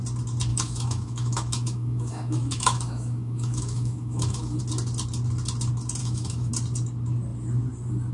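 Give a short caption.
Typing on a computer keyboard.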